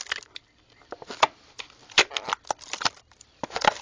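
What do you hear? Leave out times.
Empty plastic soap bottles crackling and crunching as they are stomped and crushed under Bates buckle chukka police boots, in a quick run of bursts with a few sharper cracks.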